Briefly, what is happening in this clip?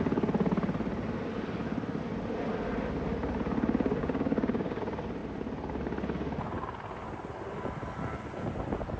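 Heavy-lift helicopter hovering close overhead with a load on a long cable.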